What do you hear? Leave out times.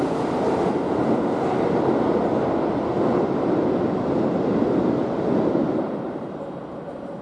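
Keihan 9000-series electric train pulling out and accelerating, its motor inverter whining in tones that rise in pitch as it gathers speed over a steady rumble of wheels.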